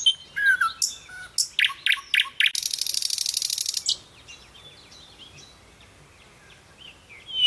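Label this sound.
bird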